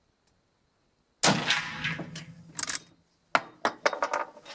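A single rifle shot from a Pedersoli Boarbuster Evolution .45-70 lever-action about one and a half seconds in, the report dying away over about a second. It is followed by a run of sharp metallic clicks and clinks from the action being worked and the spent brass case falling.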